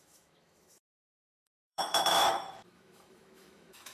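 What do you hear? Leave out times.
Clinks and knocks of kitchen utensils against bowls, a metal sieve and a steel measuring cup.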